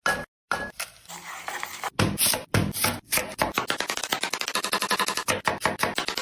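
Knife chopping on a cutting board: a few separate knocks at first, then from about two seconds in a quick, even run of strokes, roughly eight to ten a second.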